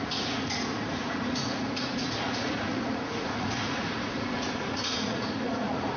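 Small irregular clicks and light knocks of metal and plastic parts being handled and fitted on a bicycle handlebar, one louder knock about five seconds in, over a steady low hum.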